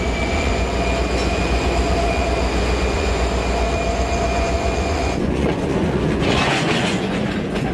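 Diesel-electric freight train rolling on the rails as it pulls away under power. A deep rumble runs under a steady high-pitched whine, which cuts off about five seconds in and leaves rougher wheel-and-rail noise.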